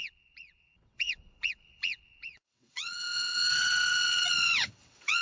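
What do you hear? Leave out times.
Marmot calls.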